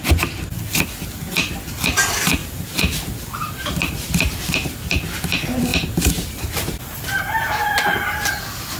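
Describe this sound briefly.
Small kitchen knife chopping an onion on a wooden chopping board.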